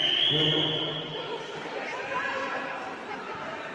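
Voices echoing in a sports hall: a loud man's voice with a high steady tone over it in the first second, then quieter mixed voices.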